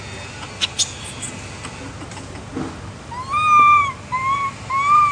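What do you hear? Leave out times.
Infant long-tailed macaque giving high, arching cries.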